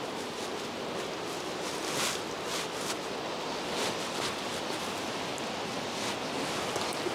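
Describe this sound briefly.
Footsteps crunching now and then on dead leaves and twigs over a steady rushing outdoor background noise.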